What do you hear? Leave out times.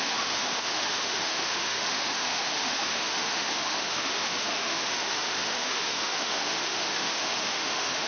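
Steady, loud rush of spraying and splashing water from the fountains of a splash-pool play area.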